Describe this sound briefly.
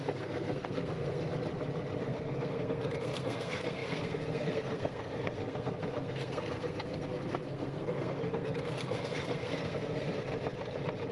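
Motor-driven meat grinder running steadily while grinding crunchy cookies: a constant mechanical hum.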